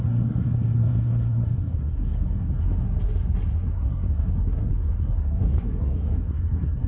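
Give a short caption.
Interior noise of a TransPennine Express Class 185 diesel multiple unit running at low speed as it pulls into a station: a steady low rumble with the diesel engine's hum beneath, and occasional short clicks and knocks.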